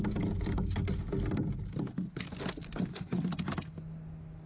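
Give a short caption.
Small waves slapping and splashing against a plastic kayak hull in a dense, rapid patter close to the microphone.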